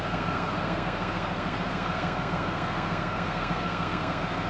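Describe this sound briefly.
Leopard 2A4 (Strv 121) tank's MTU V12 twin-turbo diesel engine running steadily at idle, with a steady high whine above the low engine note.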